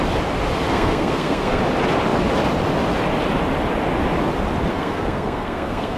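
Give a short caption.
Sea surf breaking and washing over a rocky shore, with wind buffeting the microphone.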